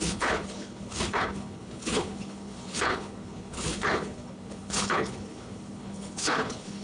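Chef's knife slicing down through an onion onto a plastic cutting board: about seven single cuts, roughly one a second.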